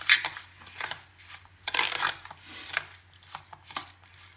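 Steel spoon scraping and knocking against a steel bowl in short, irregular strokes, stirring a thick, crumbly mix of semolina and curd.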